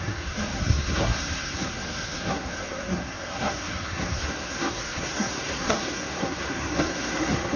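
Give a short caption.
Steam locomotives working slowly through a yard.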